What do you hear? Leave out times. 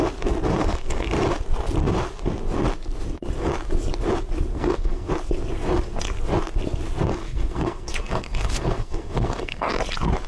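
Close-miked chewing of a crumbly green cake.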